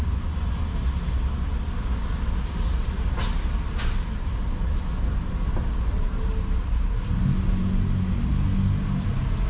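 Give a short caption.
City street traffic: a steady low rumble of passing cars and buses.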